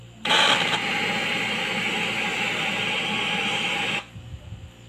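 Static hiss from a Sharp Blue Diamond CRT TV's speaker, switched on while set to an untuned channel. A steady rush of noise starts about half a second in and cuts off suddenly nearly four seconds later.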